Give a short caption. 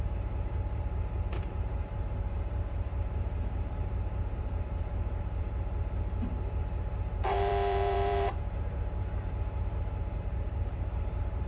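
Steady low rumble of a train.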